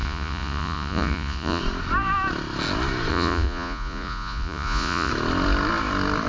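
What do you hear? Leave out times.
Motocross bike engine revving hard, its pitch rising and falling over and over as the rider accelerates and shifts, heard from a helmet-mounted microphone with steady rushing wind and noise.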